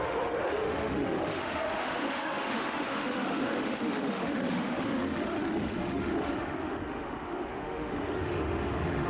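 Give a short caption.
Dassault Rafale's twin Snecma M88 jet engines in a hard aerobatic turn with afterburners lit.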